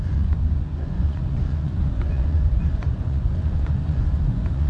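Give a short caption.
Steady low rumble of wind and rolling road noise on a moving action camera's microphone.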